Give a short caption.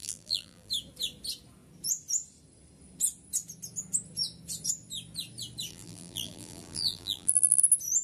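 Van Hasselt's sunbird (kolibri ninja) singing a fast run of high, thin chirps, many of them falling in pitch.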